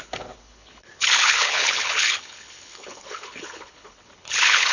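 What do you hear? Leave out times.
Hands rubbing salt into raw fish steaks in a metal basin, with rapid wet scraping strokes.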